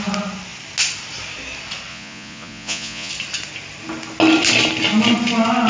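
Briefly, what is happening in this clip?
Kitchen clatter.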